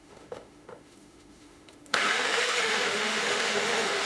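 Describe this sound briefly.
A few light knocks.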